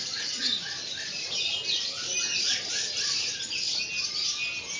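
Many caged songbirds chirping and twittering at once, a dense high chatter, with a run of short, quickly repeated chirps in the first second or so.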